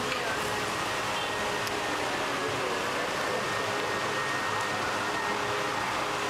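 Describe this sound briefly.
Indistinct chatter of voices over the steady noise of street traffic.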